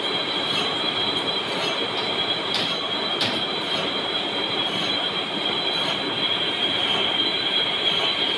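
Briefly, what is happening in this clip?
Metalworking on a plastic injection-moulding machine's screw turning in a large lathe, with sparks flying: a steady high-pitched squeal over a noisy machine-shop running sound.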